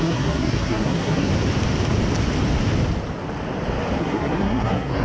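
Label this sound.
river rapids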